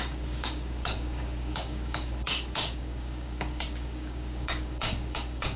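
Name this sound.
spoon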